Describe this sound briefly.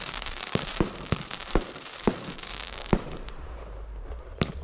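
A 500-gram consumer fireworks cake (BIG Fireworks' "Committed") firing shot after shot.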